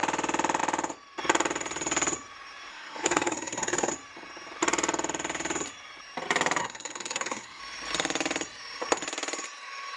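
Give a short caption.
Makita corded electric demolition hammer with a point chisel hammering into a concrete countertop.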